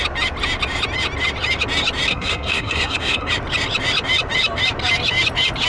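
Three-week-old peregrine falcon chick calling in a rapid, even run of short sharp notes, several a second, while held in the hand for banding.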